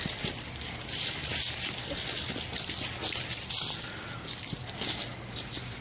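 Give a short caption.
Footsteps crunching and rustling through dry fallen leaves and twigs on a woodland path, in an irregular run of short crackles.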